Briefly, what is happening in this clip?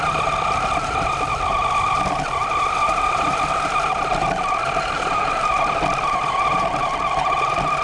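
Radio-controlled truck's motor and gears whining as it drives over grass, the pitch rising and falling with speed.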